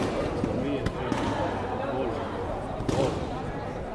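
Several sharp thuds on a background of overlapping voices in a large hall: one just after the start, two close together about a second in, and one about three seconds in.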